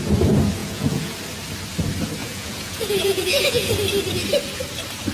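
Rain falling with a low rumble of thunder in the first second. A short wavering call sounds over it about three seconds in.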